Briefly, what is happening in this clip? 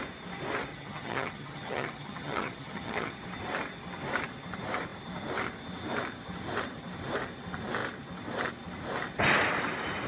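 GUR-iS PSR-900 polyethylene bag-making machine running in production.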